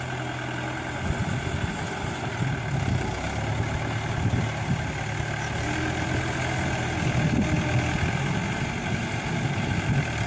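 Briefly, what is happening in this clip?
Mahindra tractor's diesel engine running steadily under load as it pulls a rotary tiller through a flooded paddy field.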